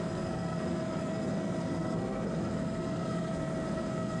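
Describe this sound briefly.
Steady drone of a small aircraft's engine heard from inside the cabin.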